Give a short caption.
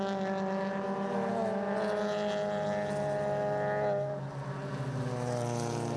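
Honda Civic Type R CNF-R race car's turbocharged four-cylinder engine at racing speed. First it is heard from the trackside as the car goes by, its pitch falling.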